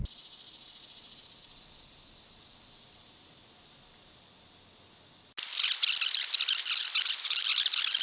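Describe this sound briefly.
Footsteps crunching and snapping through leaf litter and sticks on a steep wooded slope, with heavy rumbling of movement and rubbing on a body-worn camera microphone.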